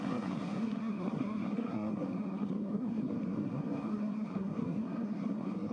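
Propane burner roaring steadily as it fires a homemade metal-casting furnace.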